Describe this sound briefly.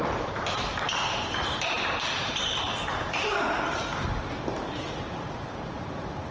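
Table tennis rally.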